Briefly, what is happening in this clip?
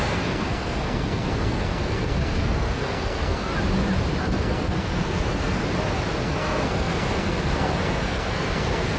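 Surf breaking and washing in a steady rush, with wind on the microphone.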